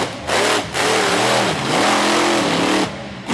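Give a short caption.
Monster truck engine revving hard, its pitch rising and falling over and over as the truck drives the dirt course, with many brief dropouts in the sound.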